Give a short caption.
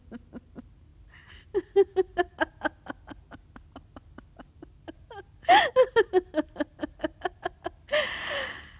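A woman laughing.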